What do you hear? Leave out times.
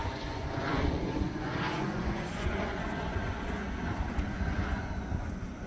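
An airplane passing over.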